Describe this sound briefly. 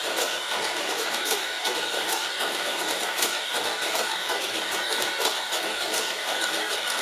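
Sharp XE-A107 cash register's built-in receipt printer printing a long X (flash) report: a steady mechanical whirr with fine rapid clicking, going on without a break.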